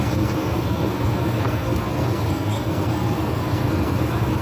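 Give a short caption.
A steady low rumble with a hiss over it, unchanging throughout, with no speech.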